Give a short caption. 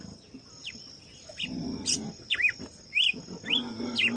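Red-cowled cardinal (galo-de-campina) singing short, sharp whistled notes that slide up or down.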